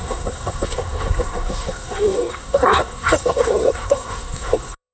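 Chickens clucking in quick runs of short repeated notes, with a louder, sharper cry about three seconds in. The sound cuts off abruptly just before the end.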